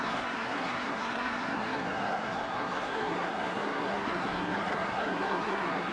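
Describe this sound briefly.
An engine running steadily and loudly, a constant mechanical drone whose pitch shifts slightly a few times.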